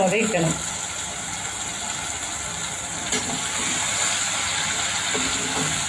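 Ridge gourd and tomato pieces sizzling steadily in oil in a kadai, with one sharp click about halfway through.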